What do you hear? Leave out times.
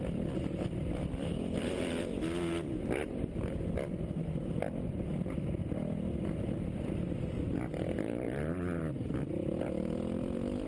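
Off-road racing motorcycle engine running hard, heard from on board the bike; its pitch wavers with the throttle.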